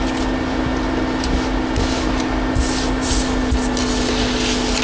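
Paper slips being handled and laid on a table: faint rustles and a few light taps, over a steady low hum.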